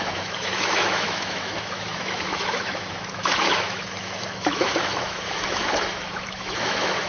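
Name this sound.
waves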